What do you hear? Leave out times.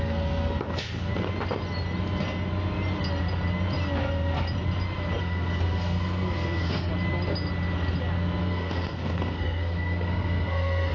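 Sanitation grapple truck's engine and hydraulics running steadily, a low drone with a thin high whine over it, while the grapple crushes and lifts a load of tents and debris.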